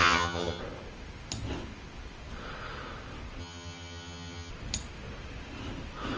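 A short breathy exhale at the start, then a few faint, sharp computer-mouse clicks spaced seconds apart, two of them in quick succession near the end.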